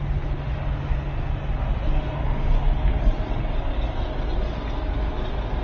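City bus engines running in slow, jammed traffic: a steady low rumble, with a low hum that fades about halfway through.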